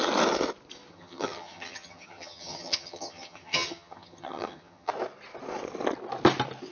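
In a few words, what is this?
eating noodles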